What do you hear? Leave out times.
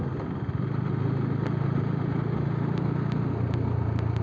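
Bajaj Dominar 400's single-cylinder engine running steadily while the bike is ridden through town traffic.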